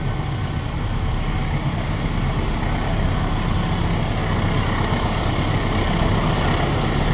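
Diesel locomotive's engine rumbling as it approaches, growing slowly louder.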